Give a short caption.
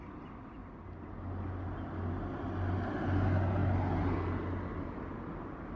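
Street traffic: cars driving past one after another, each swelling up and fading away as it goes by.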